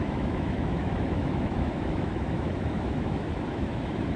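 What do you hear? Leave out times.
Steady wash of breaking surf mixed with wind buffeting the microphone, heaviest in the low end.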